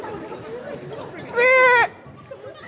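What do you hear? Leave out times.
A man imitating an animal call.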